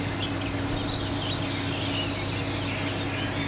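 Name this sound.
greenfinch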